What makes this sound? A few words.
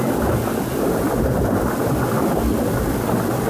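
bubbling water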